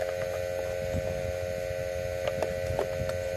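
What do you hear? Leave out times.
A Predator 301cc single-cylinder engine running at a steady speed.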